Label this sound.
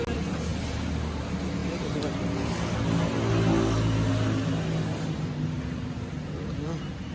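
engine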